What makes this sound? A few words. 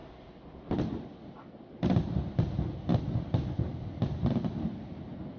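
fireworks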